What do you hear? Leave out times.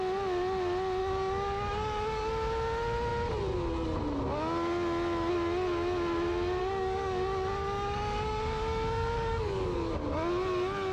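A Restricted 600 micro sprint car's 600cc motorcycle engine, heard from the cockpit. It runs at a low steady note.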